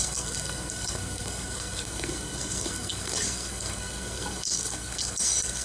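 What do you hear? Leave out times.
Close-up eating sounds: chewing of fried instant noodles and crispy fried chicken, with many short wet mouth clicks and crackles and now and then a sharper click or knock.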